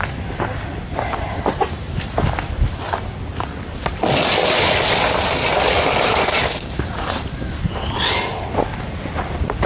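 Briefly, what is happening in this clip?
Footsteps and small knocks on dry ground.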